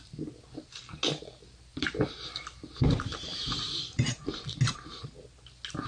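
Close-up eating sounds: a drink swallowed at the start, then chewing, with a metal fork clicking and scraping against a stainless steel bowl of rice. Scattered sharp clicks, a few of them louder, and a short breath.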